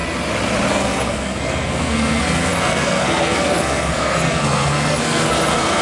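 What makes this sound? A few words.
truck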